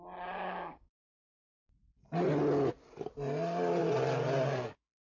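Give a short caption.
A bear calling: three short, pitched roars one after another.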